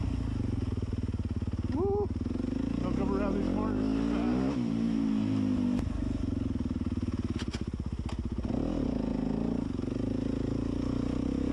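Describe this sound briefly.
Dirt bike engine being ridden on a narrow trail.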